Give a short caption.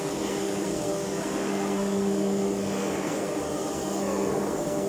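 Steady drone of a ship's engine-room machinery: a constant hum with a few steady low tones over a broad hiss, with no breaks.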